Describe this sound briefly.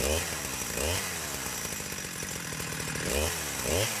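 A few light clicks and knocks.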